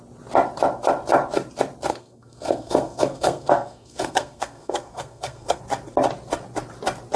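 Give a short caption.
Kitchen knife finely chopping green chili peppers on a wooden cutting board.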